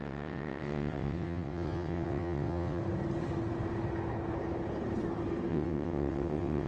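Jet engines of a taxiing twin-engine widebody airliner at low power: a steady drone with a held low note and a faint high whistle, growing louder about one and a half seconds in as the jet draws near.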